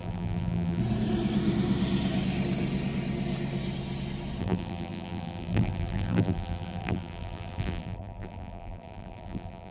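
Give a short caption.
Pickup truck driving, its engine hum and tyre noise heard from inside the cab.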